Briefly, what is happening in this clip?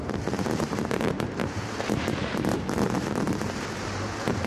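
Aerial fireworks going off: shells bursting in rapid, overlapping bangs and crackles, with no pause.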